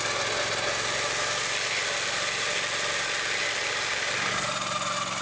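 Timberline 4410 portable sawmill cutting through a log: its 30-horsepower Kohler gas engine runs steadily beneath the noise of the circular blades in the wood. The engine note shifts slightly near the end.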